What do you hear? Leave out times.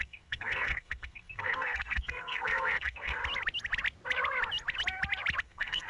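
Common quail calls, as played for a hunting lure: a dense run of sharp clicking notes and short rising-and-falling calls.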